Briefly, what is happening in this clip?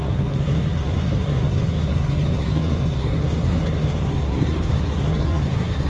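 Light helicopter in flight, heard from inside the cabin: engine and rotor running with a steady, loud low drone.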